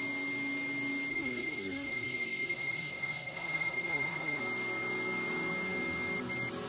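Ambient meditation drone track: low sustained pads shift slowly beneath a steady high-pitched pure tone. Near the end the high tone breaks into short, evenly spaced beeps.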